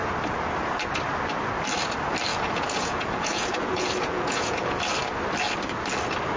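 Socket ratchet clicking in short irregular runs as bolts are tightened, over a steady noisy background.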